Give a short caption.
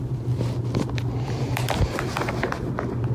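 Plastic toy-figure baggie being crinkled and torn open by hand.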